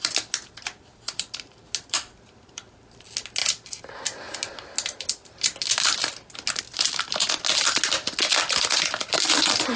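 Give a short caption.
Foil wrapper of a Pokémon TCG Evolutions booster pack crinkling in irregular crackles as it is handled and torn open.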